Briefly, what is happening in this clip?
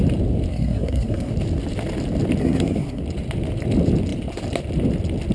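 Mountain bike rolling over a rough, rocky dirt trail, recorded from a camera mounted on the bike. A steady low rumble of tyre and wind noise runs throughout, with scattered clicks and rattles from the bike over rocks.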